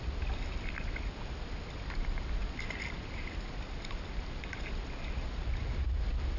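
Kayak paddle strokes: the blade dipping and pulling through the water, with small irregular splashes and drips over a low rumble.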